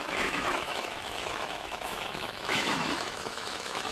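Steady hiss of heavy monsoon rain, swelling briefly twice.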